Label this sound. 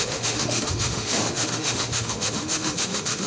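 knife grating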